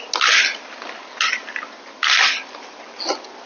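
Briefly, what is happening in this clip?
Young macaques chewing crunchy snack sticks: a quiet string of short, irregular crisp crunches and crackles.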